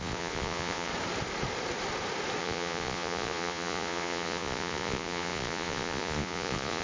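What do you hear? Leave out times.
Mountain river rushing over granite slabs in a small whitewater cascade, a loud, steady rush of water.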